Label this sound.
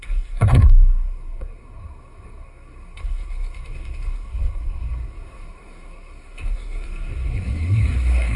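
car engine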